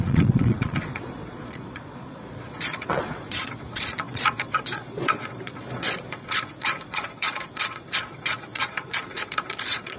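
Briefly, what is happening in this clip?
Hand ratchet clicking in quick runs of strokes with short pauses between, as a fastener in the engine bay is undone.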